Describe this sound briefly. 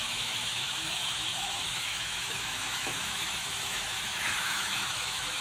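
Hot oil sizzling steadily as tomato wedges, red chillies and shallots fry in a wok, with light knocks and scrapes of a wooden spatula.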